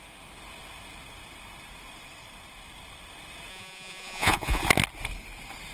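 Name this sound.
rapid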